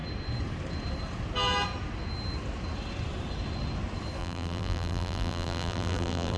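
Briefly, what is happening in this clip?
Road traffic noise, a steady hum of passing vehicles.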